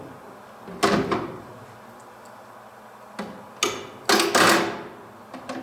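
Metal tools and parts clanking and rattling in a red metal tool box as they are moved around and lifted out: a handful of separate knocks and clatters, the longest cluster about halfway through, then a few light clicks.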